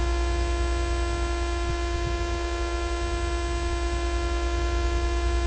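Steady electrical hum in the sound system: a low drone with a fainter steady tone above it, unchanging throughout.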